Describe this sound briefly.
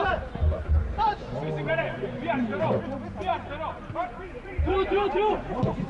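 Several people's voices calling out and chattering in the open, with a background hubbub of talk.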